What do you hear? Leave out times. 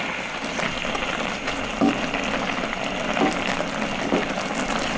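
Gochujang sauce with rice cakes bubbling and sizzling steadily in a cast iron pot.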